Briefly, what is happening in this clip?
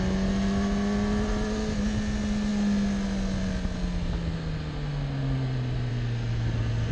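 Sport motorcycle engine running at varying revs through a series of bends, over steady wind rush.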